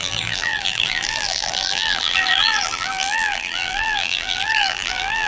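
Birds chirping: one call that rises and falls repeats about twice a second, with scattered higher chirps over it.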